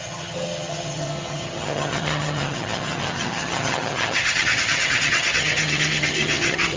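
Small knife whittling a wooden disc by hand: rapid, rhythmic scraping strokes of the blade shaving the wood, starting about one and a half seconds in and becoming sharper and more separate near the end.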